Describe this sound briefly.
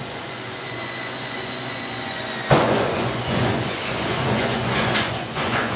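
Cordless drill with a 3/4-inch step bit cutting holes in sheet-metal ductwork.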